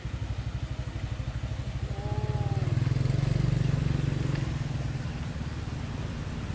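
An engine running close by with a fast, even pulsing rumble, swelling about two and a half seconds in and easing off again.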